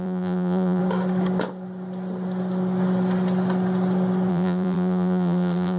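Microwave oven running with a steady hum as it heats butter. Over it come a few sharp clicks of scissors cutting open a paper bag, the loudest a little under one and a half seconds in.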